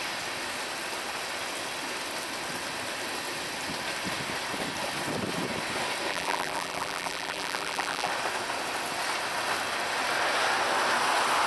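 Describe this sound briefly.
Coal cars of a freight train rolling past.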